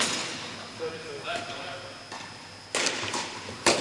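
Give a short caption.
Tennis balls struck by rackets and bouncing on an indoor court during a baseline rally drill: a rapid, uneven series of sharp hits and bounces, each with a short echo from the hall.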